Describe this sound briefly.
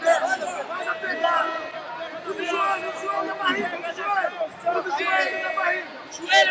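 Men's voices shouting and calling out over crowd chatter, with a steady hum underneath.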